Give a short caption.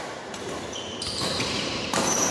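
Badminton rally.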